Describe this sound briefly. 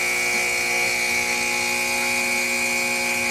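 Francis Francis X3 espresso machine's vibratory pump humming steadily while pulling a double espresso shot, its pitch edging slowly upward.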